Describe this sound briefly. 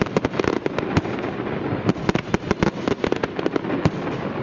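A fireworks barrage: aerial shells bursting one after another in rapid succession, with dense crackling from crackle stars and a constant rumble underneath.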